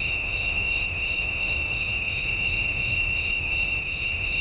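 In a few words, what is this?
crickets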